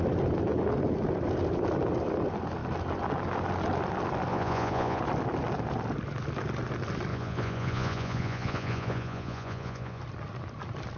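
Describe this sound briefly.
Small motorcycle engine running while riding along a road, with wind rushing over the microphone.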